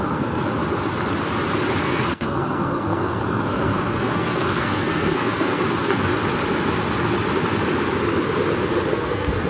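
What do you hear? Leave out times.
Spring water pouring over a small weir and splashing down a rocky stream bed: a steady rushing, with three momentary dropouts.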